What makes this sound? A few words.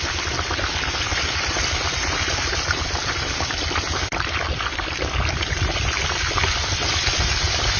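frying oil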